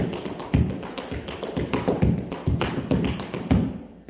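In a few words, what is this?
tap shoes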